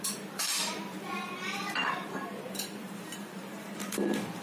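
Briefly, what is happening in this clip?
Knife and plastic dishware clattering: a knife knocking and scraping against the side of a plastic bowl as it loosens a steamed dhokla, with a few sharp clacks.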